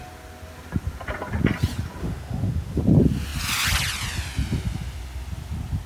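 Wind gusting on the microphone in uneven bursts, with rustling, heaviest in the middle of the stretch. Under it runs a steady low engine rumble from a truck on the dirt road below.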